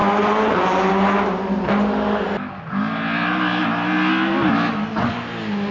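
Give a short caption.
Talbot Avenger rally car engine at full throttle: the revs climb and drop again and again through the gear changes as the car passes close by, in several separate runs.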